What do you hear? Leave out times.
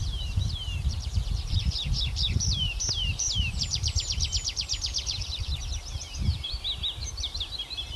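Small birds twittering in rapid, repeated high trills, in two long spells, with gusts of wind rumbling on the microphone underneath.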